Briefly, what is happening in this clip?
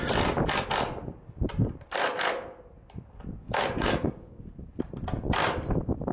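Cordless impact driver hammering self-tapping screws with rubber washers into the container's sheet-metal wall, in short bursts that start and stop repeatedly as each screw is driven and seated.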